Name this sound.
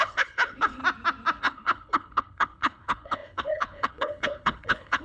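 laughter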